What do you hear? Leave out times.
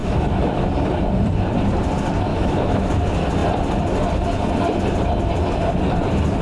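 Sangi Railway Hokusei Line 270-series narrow-gauge electric train running, heard from inside the car.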